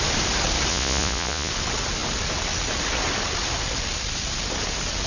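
Loud rushing noise, a hiss across all pitches over a deep rumble, easing slightly about a second in, then cutting off abruptly.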